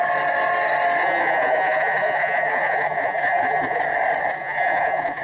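A train whistle sounding as several held tones, its pitch dropping about a second in as it races past: the Doppler effect.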